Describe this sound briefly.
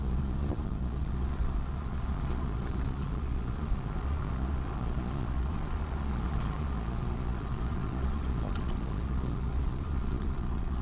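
Steady rush of wind buffeting the microphone of a camera riding on a moving bicycle, mixed with the rolling noise of the ride.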